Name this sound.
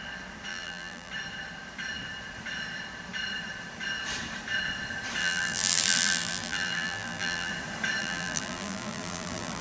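diesel locomotive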